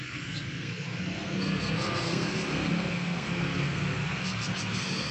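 Short, high chirps of small birds come and go over a steady outdoor hiss. A low rumble grows louder about one and a half seconds in.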